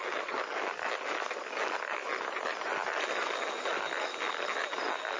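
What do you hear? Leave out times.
A horse walking on a dirt and gravel lane, heard from the saddle as a constant crunching, rustling noise.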